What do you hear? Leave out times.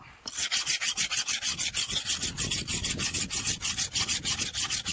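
Curved palmyra-tapping sickle (paalai aruva) being sharpened: the steel blade is scraped rapidly back and forth along a sharpening surface, a loud rasping in several runs of quick strokes with short pauses between.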